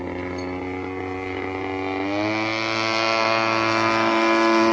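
Radio-controlled model airplane's motor running in flight, a steady droning whine. Its pitch steps up about two seconds in, and it grows gradually louder.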